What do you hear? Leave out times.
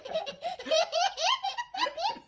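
A toddler laughing heartily.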